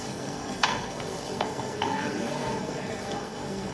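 Wooden spatula scraping thick, grainy besan barfi mixture out of a kadhai into a metal cake tin, with two sharp knocks about one and two seconds in.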